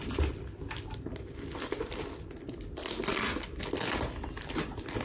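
Brown plastic packing tape being peeled and ripped off a taped-up cardboard courier package, crinkling and tearing. Faint for the first few seconds, then loud, dense crinkling and ripping from about halfway.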